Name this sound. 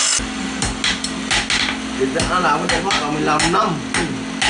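hammer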